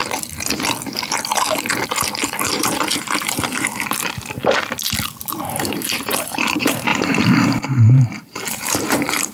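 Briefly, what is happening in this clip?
Close-miked eating: chewing and crunching mouthfuls of cold spicy raw-fish soup and braised pig's trotter, a dense run of irregular crunches and wet mouth clicks.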